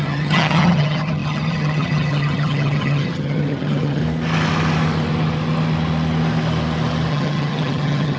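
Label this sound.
car engine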